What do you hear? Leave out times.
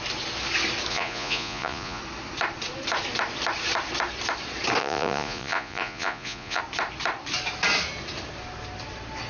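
Kitchen knife chopping an onion on a wooden cutting board.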